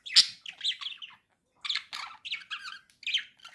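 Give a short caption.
Budgerigar warbling: a fast, unbroken run of short chirps and chattering notes, with a few sharper clicks mixed in.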